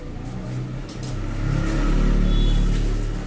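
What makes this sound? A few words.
bubble wrap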